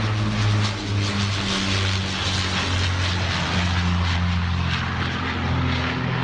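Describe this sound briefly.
Large propeller aircraft flying low overhead.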